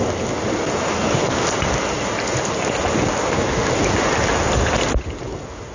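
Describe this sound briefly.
Thunderstorm rain and gusty wind, the wind buffeting the phone's microphone.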